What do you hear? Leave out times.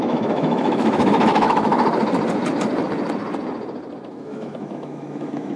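Gauge 1 model trains running on the rails: a model steam locomotive passes right by.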